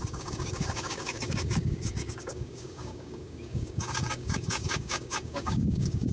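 Pencil scratching on a pallet-wood board as an outline is traced around a hatchet, in a run of quick short strokes that is busiest about three and a half to four and a half seconds in. Some low bumps come near the end.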